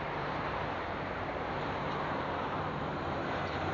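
Steady traffic on a multi-lane toll road below: cars and trucks passing, a continuous rush of tyres and engines that grows a little louder near the end.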